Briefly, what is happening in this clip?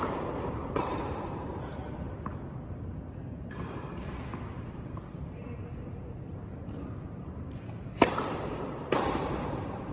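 Tennis ball struck by a racket during a rally.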